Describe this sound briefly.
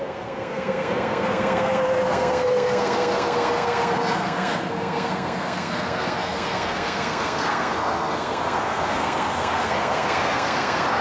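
Road traffic passing.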